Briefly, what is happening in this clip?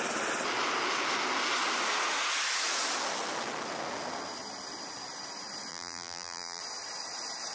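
Jet engines on an aircraft carrier flight deck.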